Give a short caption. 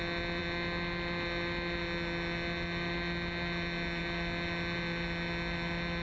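Two-stroke glow engine of an RC Telemaster model plane running at steady throttle in flight: a loud, even buzz that holds the same pitch throughout, picked up close by a camera mounted under the fuselage, with wind rush underneath.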